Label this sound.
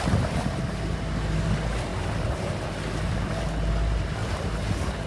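wind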